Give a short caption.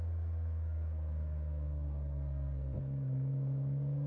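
2009 Mitsubishi Eclipse GT's 3.8-litre V6 exhaust while driving.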